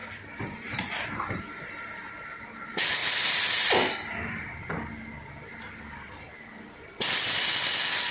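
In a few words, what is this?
air hiss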